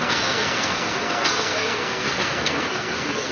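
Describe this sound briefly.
Ice hockey game play in an indoor rink: sticks and puck knocking and thudding, with voices of players and spectators.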